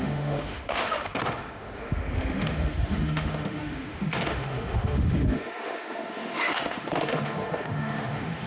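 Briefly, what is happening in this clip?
Skateboard wheels rolling on concrete, with a string of sharp clacks and knocks as the board's tail and wheels strike the concrete and the coping of a bank.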